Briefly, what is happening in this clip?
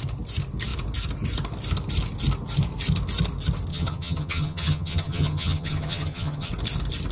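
Metal thread tap being turned back out of an exhaust manifold bolt hole in a Cummins 12-valve cylinder head to clean the threads.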